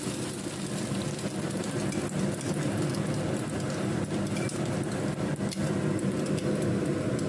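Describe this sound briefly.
Egg-coated slices of sticky rice cake frying in hot oil in a pan: steady sizzling and crackling over a low hum.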